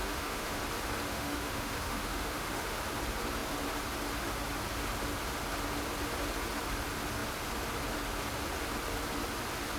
Berlin Buch, Deutschland - water level regulator
water level regulation between nearby Karpfenteich pond and Lietzengraben ditch, sound of water flowing through the pipe
(Sony PCM D50)